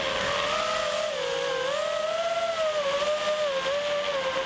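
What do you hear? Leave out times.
FPV racing quadcopter's motors and propellers whining as heard from the onboard camera, the pitch repeatedly dipping and climbing back as the throttle is eased and opened, over a steady rushing hiss.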